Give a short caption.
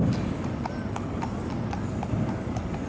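Horse's hooves clip-clopping on the road as it pulls a carriage past, growing fainter.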